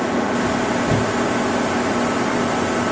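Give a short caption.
1997 Bridgeport PowerPath 15 CNC lathe, powered up, humming steadily with several held tones.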